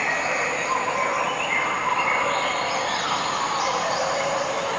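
Steady outdoor ambient hiss, with a few faint short calls in it.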